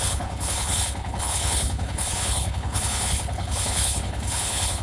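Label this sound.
hand saw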